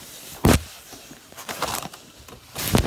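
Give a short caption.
Handling noise of a phone held against bedding.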